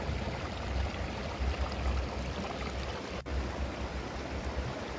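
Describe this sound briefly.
Steady background hiss with no distinct events.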